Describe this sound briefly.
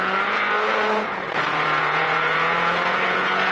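Renault Clio rally car's engine heard from inside the cabin, pulling hard at high revs.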